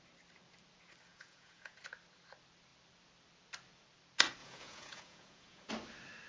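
Light clicks and rattles of a matchbox being handled. Then a wooden match is struck: a sharp scrape about four seconds in, and another about five and a half seconds in that flares and fades slowly.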